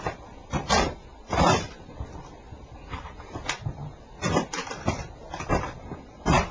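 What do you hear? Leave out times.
Heavy motocross boots stomping on and grinding a broken cassette recorder, its plastic casing and parts cracking and crunching underfoot.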